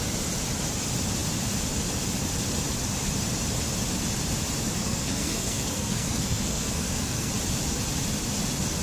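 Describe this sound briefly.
Mountain stream rushing steadily over rocks and small falls, a constant roar of white water.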